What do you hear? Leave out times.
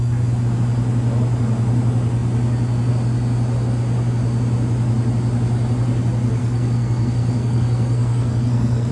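Steady low machine hum, one even tone with a fainter higher one above it, unchanging throughout.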